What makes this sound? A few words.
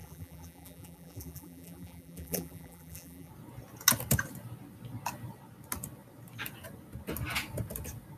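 keyboard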